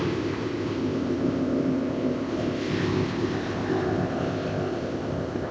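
Steady rushing of surf on the shore mixed with wind on the microphone.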